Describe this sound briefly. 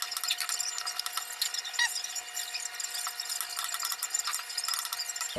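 Kitchen knife chopping ginger and red onion on a plastic cutting board.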